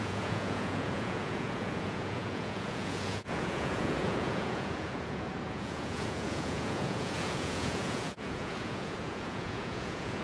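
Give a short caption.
Ocean surf: waves breaking and whitewater washing in a steady rush that swells and eases.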